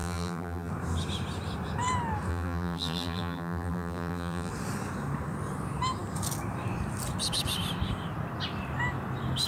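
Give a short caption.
A tabby kitten meowing repeatedly.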